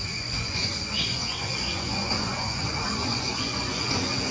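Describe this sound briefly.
Insects droning in a steady high-pitched chorus.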